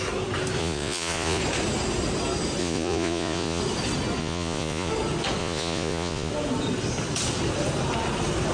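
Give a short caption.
Paris Métro station ambience: a steady low rumble of metro trains echoing in the tiled tunnels, with a few sharp clicks.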